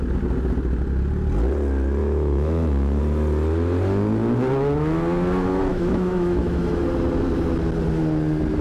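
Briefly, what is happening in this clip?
Kawasaki ZX-10R's inline-four engine running at low revs.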